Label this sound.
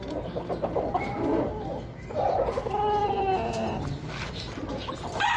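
rooster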